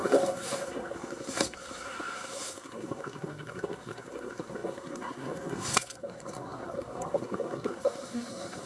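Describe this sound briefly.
A scuba diver's breathing heard through an underwater camera housing.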